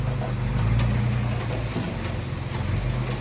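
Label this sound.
diesel engine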